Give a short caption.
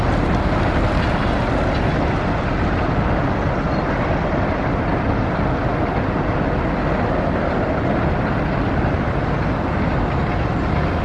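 Steady mechanical noise of a silo's ship-loading plant as granular bulk cargo runs down a telescopic loading spout into the hold of an inland cargo ship.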